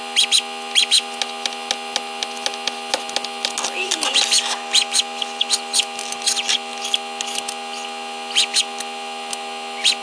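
A hatching duckling peeping from inside its pipped egg: many short, high-pitched peeps at an irregular pace, over a steady electrical hum.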